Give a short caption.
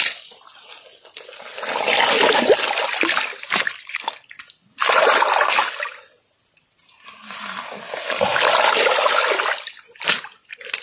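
Muddy pond water sloshing and splashing in irregular bursts as a person wades through it and scoops and slaps wet mud onto a mud dike by hand.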